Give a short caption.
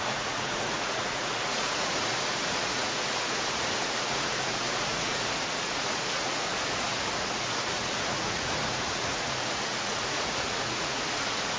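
Steady rain falling, an even hiss.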